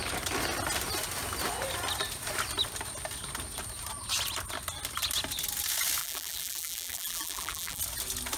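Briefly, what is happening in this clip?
Ducklings pecking feed from the bottom of an aluminium basin, their bills tapping and scraping on the metal in quick irregular clicks, with a few high peeps.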